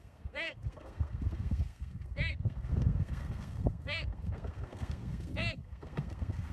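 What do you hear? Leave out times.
A crew of dragon boat paddlers stroking through the water, heard as rhythmic surges, with wind buffeting the microphone.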